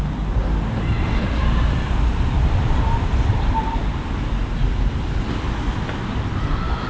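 Wind blowing on the microphone of a handheld camera, a heavy, unsteady low rumble, over faint street traffic.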